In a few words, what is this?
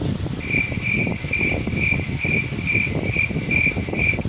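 cricket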